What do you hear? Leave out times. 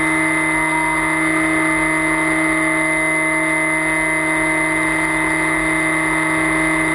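The FPV flying wing's motor and propeller droning steadily, heard from the onboard camera.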